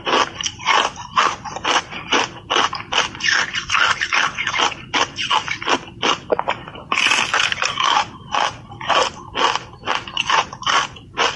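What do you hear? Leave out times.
Thin sheet of ice coated in matcha powder being bitten and chewed.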